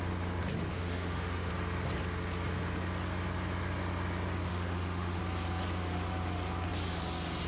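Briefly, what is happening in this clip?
Firewood processor's engine running steadily, driving the hydraulics.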